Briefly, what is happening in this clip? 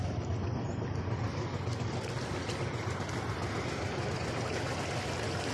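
Steady low rumble of a running vehicle engine, with an even hiss over it.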